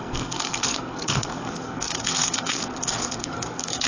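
Foil wrapper of a 2010 Bowman Platinum baseball card pack crinkling and tearing as it is opened by hand: a run of sharp crackles that grows denser about halfway through.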